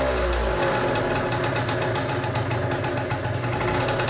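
Gilera Runner SP 50 scooter's stock 50 cc two-stroke single-cylinder engine idling through its exhaust, the pitch wavering slightly.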